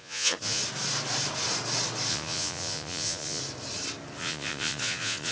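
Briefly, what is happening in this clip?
Hand sanding of a wooden stool top with sandpaper.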